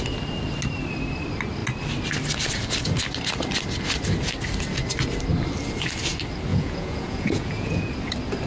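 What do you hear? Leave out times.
Small screwdriver tightening the screws of the primer-bulb cover on a small-engine diaphragm carburetor: faint, irregular clicks and light scrapes of the blade turning in the screw heads and the carburetor body being handled.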